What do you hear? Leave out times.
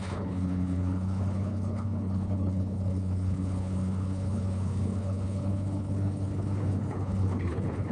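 Diesel engine of a large Caterpillar 385C hydraulic excavator running steadily under working load, a deep even drone.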